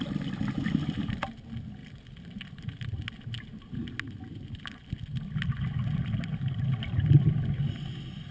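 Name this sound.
underwater noise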